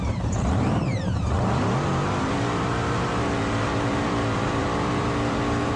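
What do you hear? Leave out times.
Jet boat engine heard from on board: a few quick revs rising and falling in pitch.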